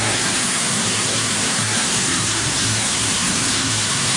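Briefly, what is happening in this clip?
Indoor fountain with thin jets of water arcing from the mouths of stone lion statues and splashing steadily into the basin.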